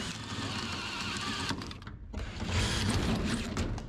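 Cordless drill spinning up and boring through a race car's body panel in two runs, with a short break about one and a half seconds in.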